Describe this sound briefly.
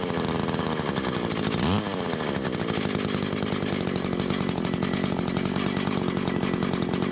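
Stihl 015 chainsaw's small two-stroke engine running continuously after its rebuild, revved up and back down several times while the carburetor's high and low jets are adjusted.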